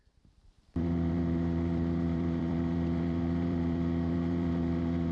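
A boat motor running steadily at one unchanging pitch, starting abruptly about half a second in.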